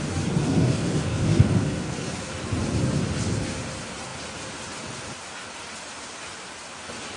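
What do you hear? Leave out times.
Steady rain with thunder.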